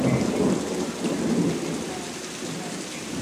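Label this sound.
thunderstorm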